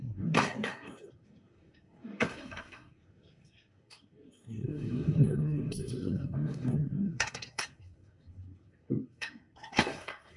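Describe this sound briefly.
Repeated sharp metallic clinks and clanks as thin steel wire rods are handled and one is bent into a right angle in a rusty steel lever-and-pin bending jig. There are a few stretches of lower, rougher noise.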